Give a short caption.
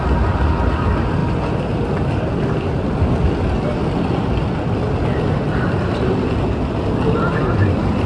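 Busy city-street ambience: a steady wash of urban noise with passers-by talking.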